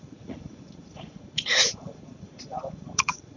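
A person sniffling through the nose: a few short, faint sniffs, the loudest about one and a half seconds in.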